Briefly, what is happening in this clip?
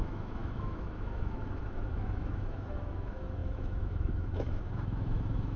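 Motorcycle engine running steadily at riding speed, heard from the rider's own bike, with heavy wind rumble on the helmet-mounted microphone.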